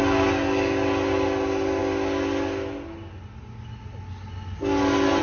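Approaching BNSF diesel locomotive's air horn sounding a steady multi-note chord, which stops about two and a half seconds in and starts again about a second and a half later, over a steady low rumble.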